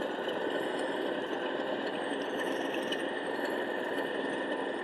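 Accurascale Class 37/0 model locomotive's ESU LokSound 5 sound decoder playing the Class 37's English Electric diesel engine idling steadily through the model's small speaker. It is running on its stay-alive, with the locomotive lifted off the track and no track power.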